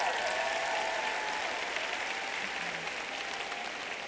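Audience applauding and laughing after a joke, the applause slowly dying down toward the end.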